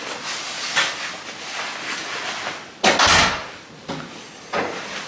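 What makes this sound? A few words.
door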